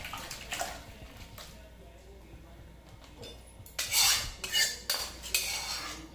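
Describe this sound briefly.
Flat metal spatula scraping and knocking against steel cookware as cooked chicken curry is scraped out of the pan into a steel bowl. It comes in several bouts of scraping and clinks.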